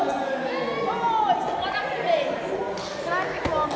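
Indistinct voices of people talking in a large, echoing room, with one sharp knock near the end.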